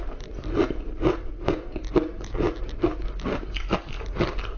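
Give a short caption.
Ice crunching and cracking between the teeth as big bites of a layered, matcha-dusted ice block are chewed: a dense, continuous run of sharp crackles and snaps.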